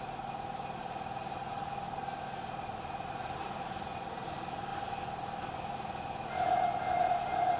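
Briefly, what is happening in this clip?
Nagoya Municipal Subway 5050 series train standing at the platform, with a steady humming tone from the train and station.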